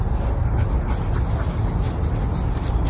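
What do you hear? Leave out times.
Outdoor background: a steady low rumble of wind on the phone's microphone, with a steady high insect drone and a few faint ticks.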